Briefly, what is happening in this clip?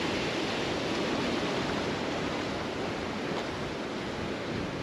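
Ocean surf breaking and washing through shallow water at the shoreline, a steady, loud rush.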